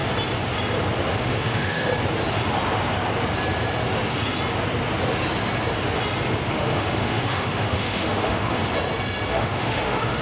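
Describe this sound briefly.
Industrial fish-processing machinery running: a loud, steady mechanical din with repeated metallic squeals and clicking from the hand-fed processing machine and conveyors.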